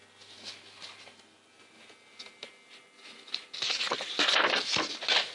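Paper pages of a book being handled and turned: a few faint clicks at first, then loud paper rustling and crackling in the last two seconds.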